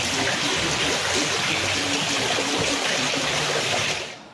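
Water rushing steadily through a flooded street, where residents blame the flooding on blocked storm drains; it cuts off abruptly a little before the end.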